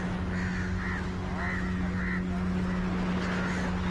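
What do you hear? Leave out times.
Crows cawing over and over, many short calls in quick succession, over a steady low hum.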